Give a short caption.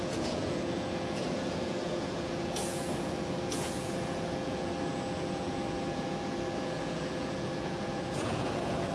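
Hot forging line running.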